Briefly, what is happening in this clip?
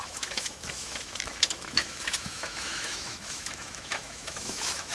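Handling noise: scattered clicks, knocks and rustling as a duck is held and a plastic crate is handled.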